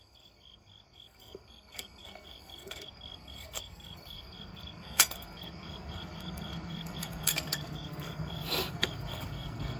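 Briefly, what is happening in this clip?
Blacksmith's hammer striking a hot steel knife blade on the anvil to straighten it where it had bowed. A few single blows come first over a low rushing noise.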